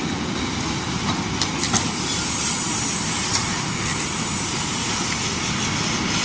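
Steady low rumble of a Great Western Railway passenger train alongside the platform.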